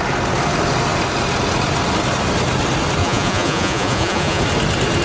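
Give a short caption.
Farm tractor engines running steadily as tractors drive slowly past one after another.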